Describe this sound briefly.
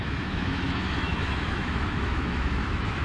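Container freight train hauled by a PKP EU07 electric locomotive rolling past close by.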